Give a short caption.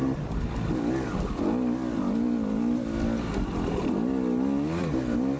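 Two-stroke single-cylinder engine of a 2020 KTM 300 XC dirt bike, converted to throttle-body injection, pulling a hill climb in third gear. Its revs rise and fall over and over as the throttle is worked. It pulls the climb strongly without dragging down, enough to lift the front wheel.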